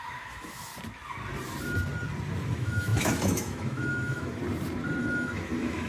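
Battery-powered Road Rippers Triceratops toy monster truck driving in reverse. Its motor runs while its sound unit gives four steady reversing beeps, about one a second, with a sharp knock midway.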